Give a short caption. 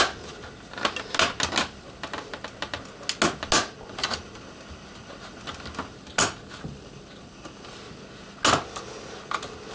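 Plastic snap-fit clips of a Lenovo Ideapad Flex laptop's bottom case clicking loose as the case is pried off its frame.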